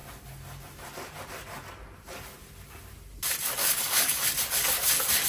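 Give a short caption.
Plastic-bristled dish brush scrubbing a soapy laptop keyboard: a steady scratchy rubbing.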